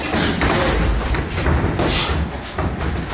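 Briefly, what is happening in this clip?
Boxing gloves thudding against bodies and gloves as two boxers spar at close range on the ropes: a string of irregular thumps in a large, echoing gym.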